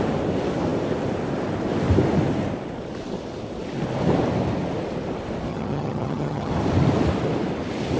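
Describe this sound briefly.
Sea waves washing ashore.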